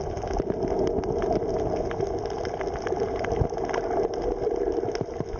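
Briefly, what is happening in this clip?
Steady low rumble and gurgling water noise recorded underwater.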